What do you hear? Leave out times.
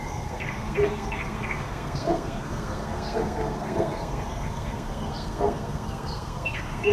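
Outdoor nature ambience.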